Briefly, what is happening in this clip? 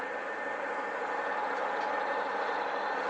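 Digitally reproduced EMD DD35 diesel engine sound from QSI DCC sound decoders in brass model locomotives, playing steadily through the models' small onboard speakers.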